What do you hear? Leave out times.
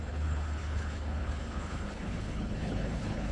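Background noise from a camera being walked through a shopping-centre entrance: a loud, steady low rumble.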